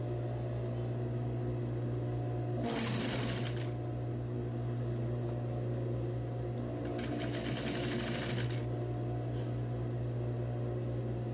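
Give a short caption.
Industrial sewing machine stitching fabric in several short runs, over a steady motor hum.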